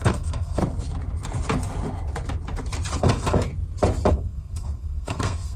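Scattered light clicks and knocks from handling the back of a poster frame, the sharpest about three seconds in.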